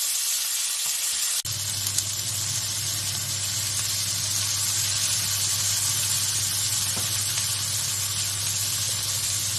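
Cashews, cherry tomatoes and chicken sizzling in oil in a frying pan, a steady hiss. From about one and a half seconds in, a steady low hum sits under the sizzling.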